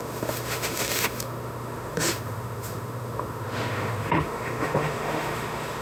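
Handling noise while the camera is being set up: scattered light rustles and clicks, with one sharper knock about four seconds in, over a faint steady low hum.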